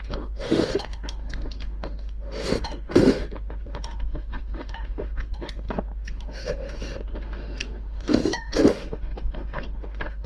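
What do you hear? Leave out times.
Eating sounds of noodles with crawfish tails: wet chewing and small crunches throughout, broken by about half a dozen loud slurps, with chopsticks clinking against a glass bowl.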